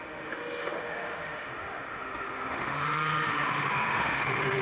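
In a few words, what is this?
snowmobile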